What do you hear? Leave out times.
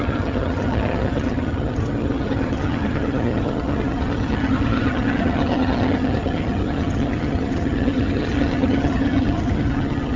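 Diesel-hauled passenger train drawing near.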